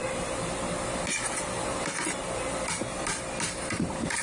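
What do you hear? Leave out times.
Metal spoon clinking and scraping against a plate or bowl during a meal: a string of sharp, irregular clicks.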